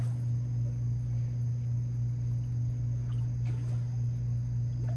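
A steady low hum, with faint insects chirring high above it.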